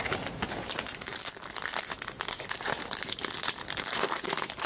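The wrapper of a 2011-12 O-Pee-Chee hockey card pack crinkling and tearing as it is pulled open by hand, in a run of irregular sharp crackles.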